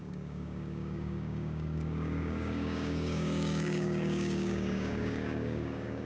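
Road traffic: a vehicle passing by, swelling to its loudest about four seconds in and then fading, over a steady low engine hum.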